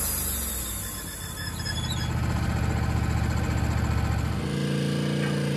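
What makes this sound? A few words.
sawmill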